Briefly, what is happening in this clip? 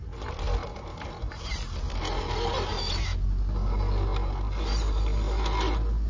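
A 1/10-scale RC rock crawler's electric motor and gearbox whirring as it crawls slowly down a dirt bank, with its tyres scraping over dry soil.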